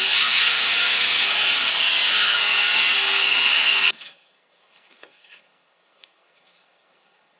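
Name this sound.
drill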